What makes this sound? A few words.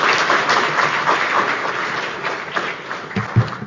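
applause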